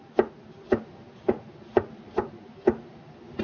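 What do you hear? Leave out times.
Chef's knife slicing a fresh bamboo shoot on a cutting board.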